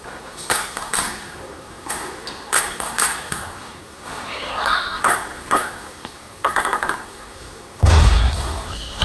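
Plastic table tennis ball bouncing, with sharp single ticks off the table and racket, then a quick rattle of bounces about six and a half seconds in. A sudden rush of noise comes in near the end.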